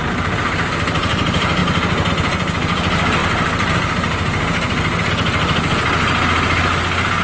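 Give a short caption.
Auto-rickshaw engine running steadily while riding, heard from the passenger seat, with road and rattle noise.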